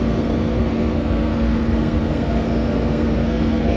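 Fire engine's diesel engine running steadily at raised revs, a constant hum over a low rumble.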